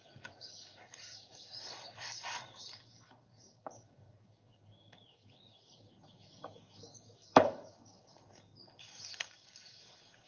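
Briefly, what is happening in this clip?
A large knife cutting through raw chicken on a wooden cutting board, with a few sharp knocks of the blade against the board.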